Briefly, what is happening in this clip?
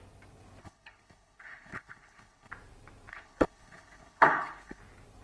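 Knife knocking and tapping on a cutting board while shredding cooked green-plantain peel: scattered light ticks.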